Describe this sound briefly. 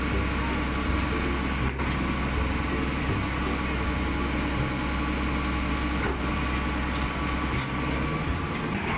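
Heavy diesel engine idling steadily.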